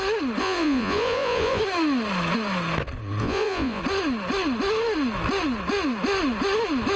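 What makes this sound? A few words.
nitro engine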